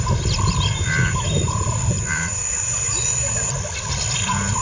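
Bush ambience: short bird calls repeating every second or so over a low rumble and a steady high hiss.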